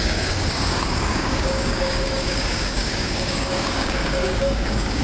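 Street traffic: a tram moving away, with buses and cars passing close by, a steady rumble throughout. A faint thin whine joins in about one and a half seconds in.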